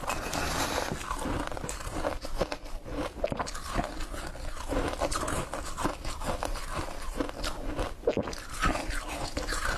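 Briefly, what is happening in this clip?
Freezer frost bitten and chewed close to the microphone: a dense, continuous run of crisp crunches and crackles as each spoonful of packed frost is crushed between the teeth.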